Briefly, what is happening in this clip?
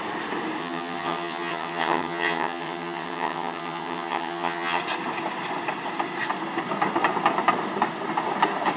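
Caterpillar 320D hydraulic excavator working: its diesel engine runs steadily under load with hydraulic hiss and whine.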